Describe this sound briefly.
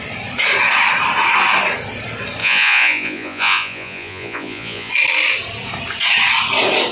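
Hand milking a cow into a steel bucket.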